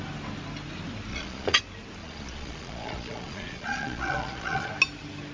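Cutlery clinking sharply against a plate three times during eating, over a low background murmur.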